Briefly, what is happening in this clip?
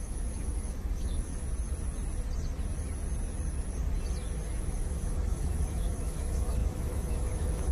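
Wind rumbling on the microphone.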